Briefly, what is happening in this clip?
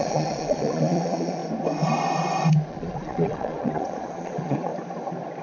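Scuba diver breathing through a regulator underwater: short hissing inhalations alternate with long, loud bubbling exhalations, over several breath cycles.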